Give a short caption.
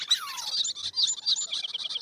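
Birds calling: sharp whistles that fall steeply in pitch.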